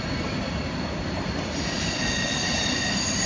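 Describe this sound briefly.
Freight cars rolling past on a curve.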